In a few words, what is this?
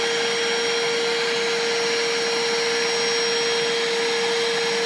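carpet cleaner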